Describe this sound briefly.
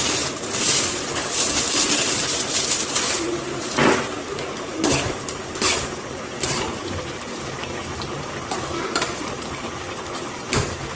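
Spoon stirring in an aluminium cooking pot, with many clinks and scrapes of utensils against metal.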